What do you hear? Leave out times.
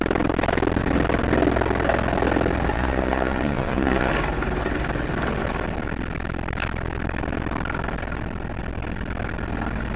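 Police helicopter landing.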